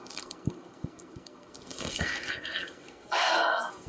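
Handling noise as hands and long hair move against clothing and a clip-on microphone: a few soft knocks early, then rustling, with a louder short rush of rustle about three and a half seconds in.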